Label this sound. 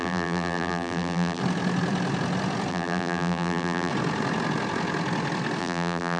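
diesel engine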